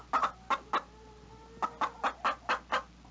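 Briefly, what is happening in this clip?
Chickens clucking in quick runs of short clucks.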